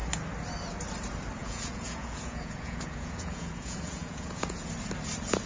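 Rustling and a few sharp twig snaps as someone pushes and crouches through a dense thicket of dry, thin stems, with several cracks near the end. Under it runs a steady high-pitched insect trill.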